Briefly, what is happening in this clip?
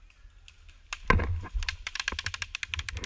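Airsoft guns firing on full auto.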